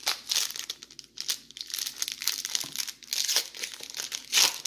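Foil trading-card pack wrapper being torn open and crinkled by hand, in an uneven run of crackling bursts, loudest just before the end.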